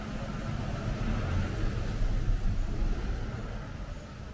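A box truck drives past on the wet street. Its low engine rumble and tyre noise build to their loudest a little past halfway, then fade.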